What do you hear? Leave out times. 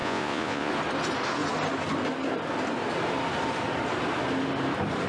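Cat 352F XE excavator working, its Cat C13 diesel engine running steadily under load, with scattered knocks and scrapes of the bucket in rubble.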